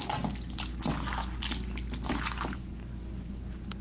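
Wet squelching of a hand kneading raw chicken pieces in a spice-powder marinade in a steel bowl, in quick irregular squishes that stop about two-thirds of the way through. A steady low hum runs underneath.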